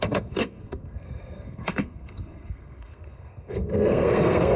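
Plastic tool-case drawers and latches clicking shut, then a vehicle's sliding door rolled along its track and slammed with a thud near the end.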